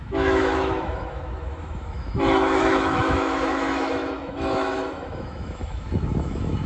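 Diesel locomotive air horn sounding the grade-crossing signal: a long blast, a second long blast and a short one, in a multi-note chord. Under it runs the low rumble of freight cars rolling past, with a few wheel knocks.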